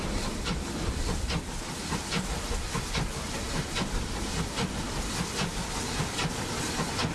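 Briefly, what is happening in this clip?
DB class 23 steam locomotive 23 023 under way, its exhaust chuffing in a steady, even rhythm, with hissing steam and wheels running on the rails.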